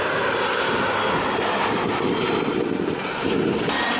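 Engine noise of a twin-engine jet airliner coming in low to land, gear down. It grows louder near the end and changes abruptly at a cut between two shots.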